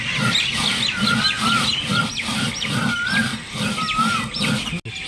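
Outdoor animal calls: birds chirping in many quick, short rising notes, with a repeated wavering call about once a second, over a low, rhythmic pulsing.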